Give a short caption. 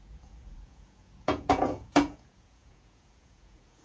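A man taking a big mouthful of beer from a glass, faint.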